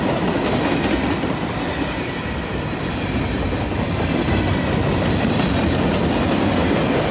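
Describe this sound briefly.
Long freight train of mixed cars (double-stacked containers, boxcars and tank cars) rolling past close by: a steady rumble and clickety-clack of wheels over the rail joints.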